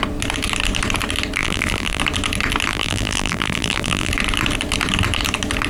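Fast, continuous typing on a Kira80 TKL custom mechanical keyboard with an aluminium plate, lubed and filmed Mauve switches and GMK keycaps. Keystrokes come in a dense run of several a second, with a brief pause just after the start.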